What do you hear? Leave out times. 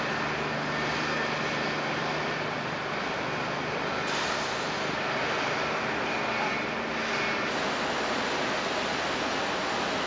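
Steady rumble and hiss aboard a large passenger car ferry under way, with faint steady hum from its engines and ventilation.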